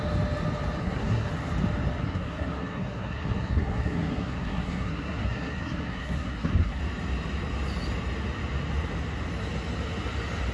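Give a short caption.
NJ Transit electric locomotive hauling multilevel coaches, rolling slowly through the station with a steady low rumble.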